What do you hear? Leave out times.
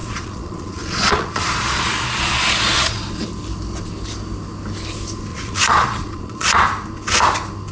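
Knife work on a wooden cutting board: scattered knocks and scraping while an eggplant is peeled.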